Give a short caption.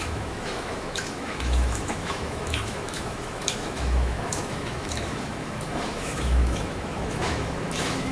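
Wet hand-eating sounds: fingers squishing and mixing rice with egg curry on a plate, with many sticky clicks and mouth smacks.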